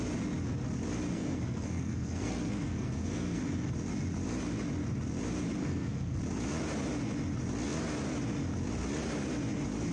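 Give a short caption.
Single-cylinder Honda motorcycle engine with a performance camshaft running loudly and steadily, its speed rising and falling slightly.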